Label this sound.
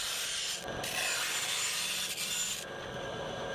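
bandsaw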